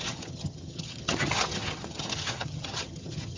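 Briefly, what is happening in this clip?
A dry, grainy charcoal cake being crumbled and squeezed by hand, a gritty crackling crunch that comes in irregular surges as the pieces break and the powder sifts down onto the loose pile.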